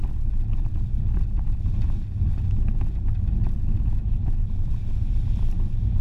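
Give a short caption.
Renault Clio driving along a rough gravel and dirt road: a steady low rumble of tyres and engine.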